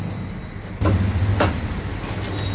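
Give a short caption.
Industrial sewing machine running as fabric is stitched, a steady low hum.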